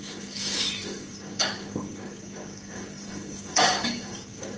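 A metal spoon clinking against dishes while serving rice, twice: a light clink about one and a half seconds in and a louder one near four seconds.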